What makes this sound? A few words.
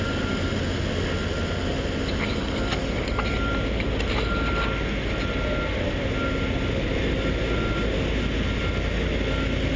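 reversing alarm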